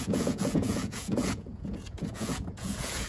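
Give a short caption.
Sandpaper rubbed by hand back and forth along the cut edge of a fiberglass-reinforced plastic (FRP) panel in repeated strokes, knocking off the burrs left from cutting.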